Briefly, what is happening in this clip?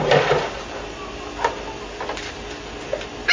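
Captive parrots in an aviary giving loud, harsh squawks at feeding time.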